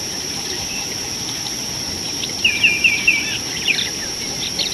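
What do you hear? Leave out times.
Small wild birds chirping and calling in many short notes, over a steady high-pitched drone.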